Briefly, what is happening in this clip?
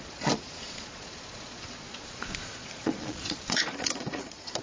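Irregular small clicks, taps and rustles of gloved fingers and a flathead screwdriver working against the plastic printhead carriage of an inkjet printer, pressing rubber seals into the ink ports.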